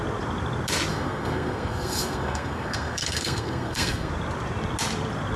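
BB gun fired three times, each a sharp pop: about a second in, near four seconds in, and once more a second later. A short rattle of small clicks comes just before the second shot.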